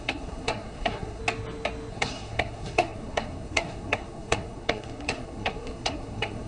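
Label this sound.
ticking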